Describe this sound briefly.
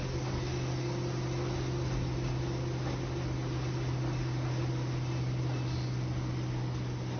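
Small locomotive engine running with a steady, unchanging low drone as the train rolls along.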